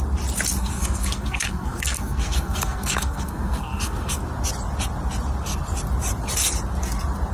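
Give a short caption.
A serval rooting and chewing at something on the ground in wet grass: irregular sharp crunches and clicks over a steady low rumble.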